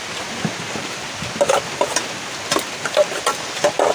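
Steady rain hiss, with a run of irregular sharp clicks and knocks starting about one and a half seconds in.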